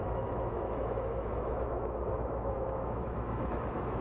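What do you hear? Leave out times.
Steady running noise heard inside a moving tram car: a continuous low rumble of the wheels on the rails.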